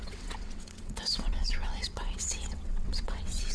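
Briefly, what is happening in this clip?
Close-miked chewing and biting of crispy fried chicken by two people.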